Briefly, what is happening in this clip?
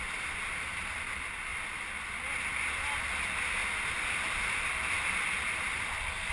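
Steady rushing noise of wind buffeting the microphone while on the move, with no distinct events.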